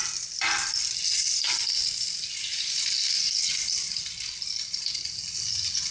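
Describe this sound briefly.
Butter sizzling as it melts in a small saucepan on a gas burner, stirred with a metal spoon that clicks against the pan a few times.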